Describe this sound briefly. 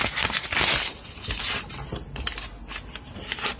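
Paper banknotes rustling and crinkling as a stack of bills is handled, in short, irregular crackles.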